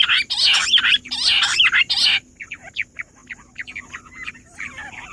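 Rock bush quail calling: a loud run of rapid, chattering whistled notes that stops abruptly about two seconds in. Fainter scattered short notes follow over a thin, steady, high-pitched tone.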